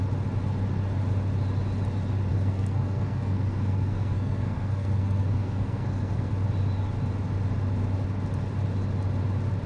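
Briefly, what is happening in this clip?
Steady road and engine noise inside a car's cabin at motorway speed: a constant low drone with no change in pace.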